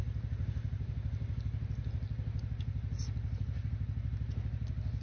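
A small engine running steadily with a fast, even putter, and a few light clicks of clam shells being handled.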